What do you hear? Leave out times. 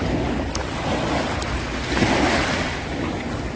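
Small waves washing on a sandy shore, with wind rumbling over the microphone in gusts.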